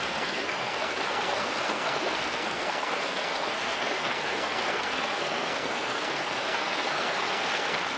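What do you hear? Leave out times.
Shallow rocky stream rushing and splashing over stones, a steady, even rush of water.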